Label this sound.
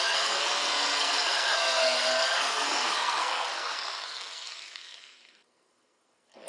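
drill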